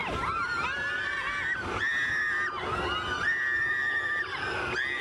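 Many train passengers whooping and screaming together in high, drawn-out and swooping calls as the train runs through a railway tunnel, over the steady low rumble of the moving train.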